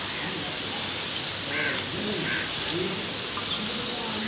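Steady hiss of monsoon rain, with crows giving several short caws over it.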